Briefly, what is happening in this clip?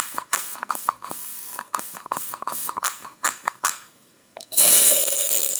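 Aerosol room air freshener cans spraying. There are many short hissing bursts.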